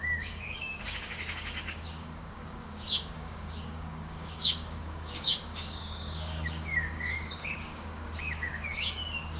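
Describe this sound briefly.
Small birds chirping and warbling: short, sharp high notes and quick twittering phrases repeating throughout, over a steady low rumble.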